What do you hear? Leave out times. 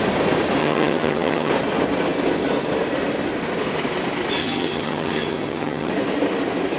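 Norfolk Southern freight train's boxcars, tank cars and covered hoppers rolling past on the rails: a steady rumble with wheel clatter.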